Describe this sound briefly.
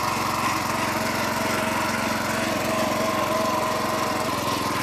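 Small engine of a Hankook GSM-900G walk-behind cultivator running steadily under load while its rotary tines till the soil.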